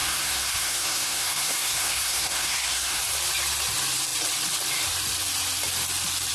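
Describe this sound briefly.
Long beans, carrots and peppers sizzling in hot oil in a wok as they are stir-fried, with a metal spatula stirring and scraping them and clicking now and then against the pan.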